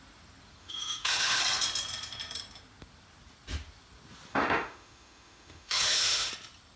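Shelled corn kernels poured from a cup into a grain moisture tester, rattling for about a second and a half, followed by two sharp knocks and a second, shorter rattle of kernels near the end.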